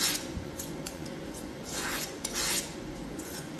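A metal palette knife scraping and spreading thick sculpture paste on a palette board, mixing the light and dark green paste, in several short scraping strokes.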